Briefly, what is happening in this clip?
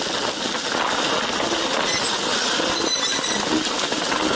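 Small clicks and scrapes of a screwdriver undoing the screws of a scooter's plastic air filter cover and of the cover being worked loose by hand. They come scattered and faint over a steady background hiss.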